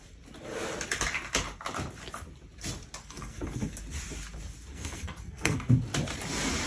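Large cardboard shipping box with a heavy PC inside being tipped over onto its side: cardboard scraping and rubbing with scattered knocks, and a louder knock about five and a half seconds in.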